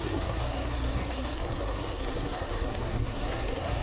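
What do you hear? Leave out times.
Ural Tourist sidecar motorcycle's flat-twin engine running steadily as the bike rides slowly over rough grassy ground.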